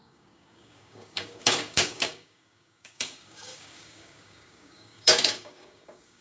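Cookware clattering: a quick run of knocks and clinks, then the loudest clank about five seconds in as a flat non-stick tawa pan is set down on the gas burner's metal grate.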